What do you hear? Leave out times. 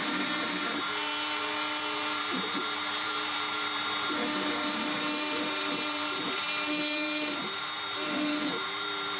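Shapeoko CNC router milling a wave relief into wood: the spindle and cutter give a steady whine.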